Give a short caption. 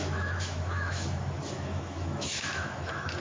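Crows cawing in a quick repeated series.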